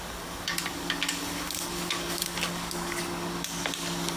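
Irregular sharp ratcheting clicks from a torque wrench as the valve body bolts of a Chrysler 62TE transaxle are tightened to 53 inch-pounds. A steady low hum runs underneath.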